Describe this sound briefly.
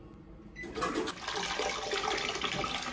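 TOTO toilet flushing.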